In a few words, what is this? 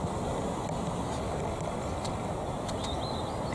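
ambience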